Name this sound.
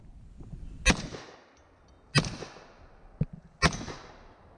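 gunshot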